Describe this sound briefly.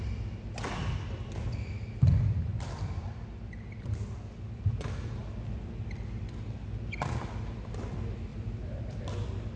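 Badminton rally.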